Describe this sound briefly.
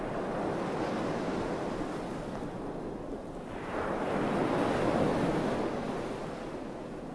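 Sea waves breaking and washing up a sandy beach.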